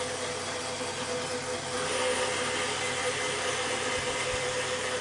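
Battery-powered DC gear motor running steadily, with one even tone, as it drives a B9 robot arm's claw carriage back in. It cuts off suddenly at the very end when the carriage hits its limit switch.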